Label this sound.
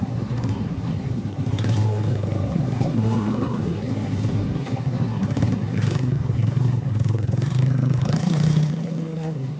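vehicle engine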